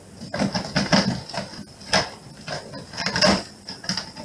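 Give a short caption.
A cat's claws scrabbling and clicking as it climbs a scratching post.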